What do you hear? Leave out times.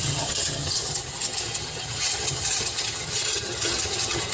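A Diwali firework spinner (chakri) igniting and throwing sparks.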